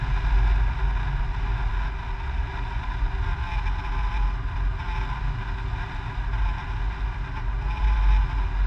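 Wind rushing over the microphone of a camera mounted on a hang glider in flight: a steady deep rumble of buffeting with a hiss above it, swelling a little now and then.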